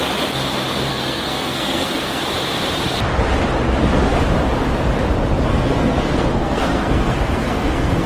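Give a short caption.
Boat underway: its outboard motor runs with a steady hum over the rush of its wake.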